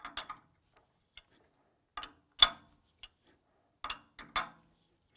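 Sharp metallic clicks and knocks, a few at a time, as a T-handle key engages and turns the cam locks on a lathe's camlock spindle nose, checking each lock is tight. The loudest knock comes about two and a half seconds in.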